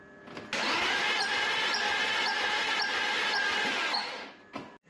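BMW M54 inline-six engine cranking over on its starter for about three and a half seconds, starting about half a second in, with a regular beat roughly twice a second. This is a compression test on an engine with a failed head gasket: cylinder five comes up low, at 50 psi.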